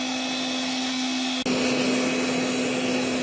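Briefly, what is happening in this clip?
Propane burner of a homemade gas forge running with a steady rushing noise and a low hum.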